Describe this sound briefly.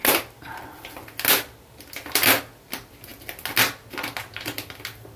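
A dull Remington knife cutting and scraping at plastic packaging: a series of short, sharp crinkling rasps.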